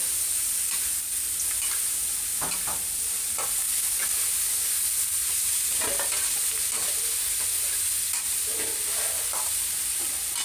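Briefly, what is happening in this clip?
Snails in their shells stir-fried in a steel wok: a steady sizzle, with a metal spatula scraping and clicking against the wok and the shells at irregular intervals.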